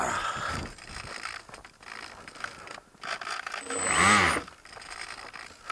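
Electric motor of an RC plane briefly throttled up and back down, a whine that rises and falls in pitch: a shorter, weaker blip just after the start and a louder one about three and a half seconds in.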